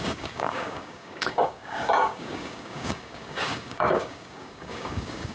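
A spatula knocking and scraping in an Ozeri frying pan as veggie burger patties are turned: a few short, sharp clatters, the first about a second in.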